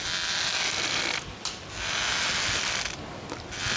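A rope swing creaking and rubbing faintly on each pass: a soft, scratchy swell about every two seconds, with near silence in between.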